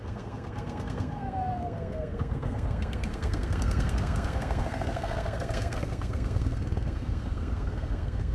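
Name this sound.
boat engine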